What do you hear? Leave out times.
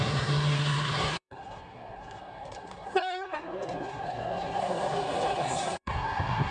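A string of short clips of British trains sounding their horns, many blasts in all, some two-tone and some falling in pitch as the train passes, over the rumble of trains on the line. The sound cuts off abruptly between clips.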